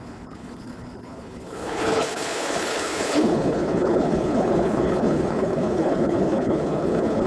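Carlin oil burner of an FAA fire-test rig starting up. About two seconds in, a high hiss lasts a little over a second; the burner then lights and burns with a steady, even rush of flame.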